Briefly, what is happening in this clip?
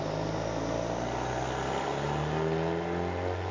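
VW Golf 8 R's turbocharged 2.0-litre four-cylinder, through an aftermarket MG Motorsport exhaust, on a chassis dyno power run.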